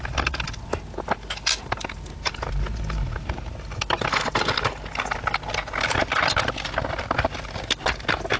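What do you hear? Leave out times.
Irregular clicks, taps and light clattering as hands fit circuit boards, cables and plastic internal parts back into an open projector case.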